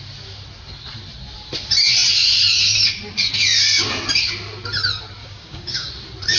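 Baby macaque crying in a series of high-pitched calls: a long one about one and a half seconds in, a second soon after, then several short ones and a last one near the end.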